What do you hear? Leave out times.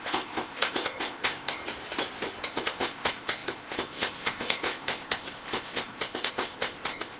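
Loaded freight wagons, high-sided open gondolas carrying coal, rolling past close by with a steady, rapid clickety-clack of wheels over rail joints over a continuous rolling rumble.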